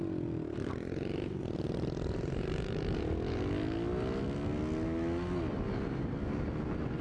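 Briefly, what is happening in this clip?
Dirt bike engine heard from the bike itself, revving up and dropping back again and again as it shifts up through the gears while riding off down the street. Wind noise runs under it.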